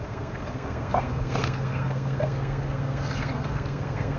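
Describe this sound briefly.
Waterbirds calling.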